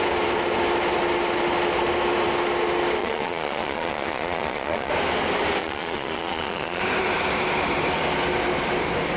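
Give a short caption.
Fukuoka City Subway 1000 series train running through a tunnel, heard from inside the car: a steady rumble of wheels and running noise.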